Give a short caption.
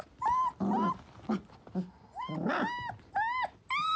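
Three-week-old puppies yipping and whining, a string of short high calls that each rise and fall in pitch, mixed with low puppy growls.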